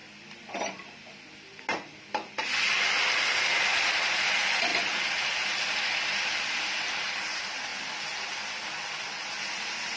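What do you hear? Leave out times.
Cooked minced meat with its liquid hitting a pan of hot oil and fried onions.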